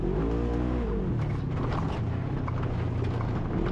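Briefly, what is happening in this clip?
Off-road vehicle engine under way on a trail, its pitch rising and falling as the throttle is opened and eased off, with a few short knocks.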